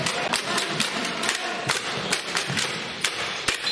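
Handball game play: a run of sharp knocks from the handball bouncing on the hall floor and being caught and passed, several a second at irregular intervals, over a steady background of players moving on court.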